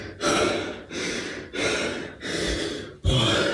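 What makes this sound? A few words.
breathing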